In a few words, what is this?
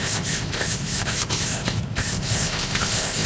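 paper rubbing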